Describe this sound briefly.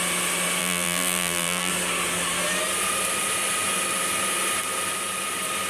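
EZ Path CNC lathe running under constant surface speed while cutting a metal part, its spindle drive whining steadily. The whine shifts pitch in steps several times as the spindle speed changes with the cutting diameter.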